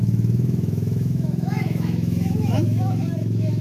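An engine running steadily at idle close by, with faint voices in the background.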